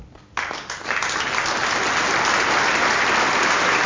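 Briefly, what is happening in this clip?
A large audience applauding.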